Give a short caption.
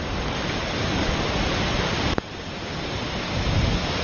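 River in flood from typhoon rain, rushing and churning steadily, with gusty wind buffeting the microphone.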